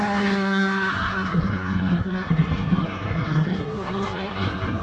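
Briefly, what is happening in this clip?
Engine and propeller of a radio-controlled aerobatic plane running hard in flight, its pitch rising and falling as it manoeuvres past.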